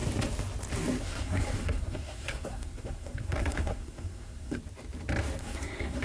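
Plastic wire-harness connector and its wires being handled and pushed together by hand, with small scattered clicks and rustles that grow a little louder near the end.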